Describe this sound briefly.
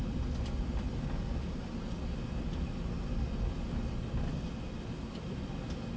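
Steady low rumble and hum in a Boeing 717's cockpit as it taxis slowly into the gate with its engines at idle for the cool-down before shutdown.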